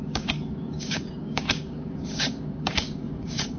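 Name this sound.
playing cards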